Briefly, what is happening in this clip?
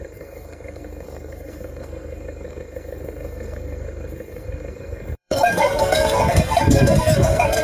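Low steady background noise.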